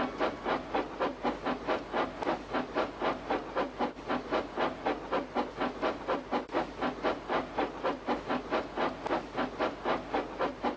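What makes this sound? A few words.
steam locomotive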